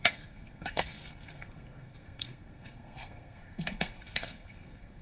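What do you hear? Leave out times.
Steel spoon stirring and scooping coarsely ground, soaked dal in a stainless steel pot: soft squishes with scattered clinks and scrapes of the spoon against the pot.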